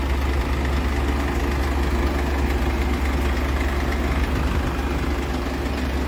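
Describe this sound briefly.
Mercedes-Benz Sprinter 514 CDI's four-cylinder diesel engine idling steadily.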